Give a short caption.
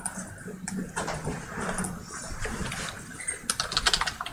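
Typing on a computer keyboard.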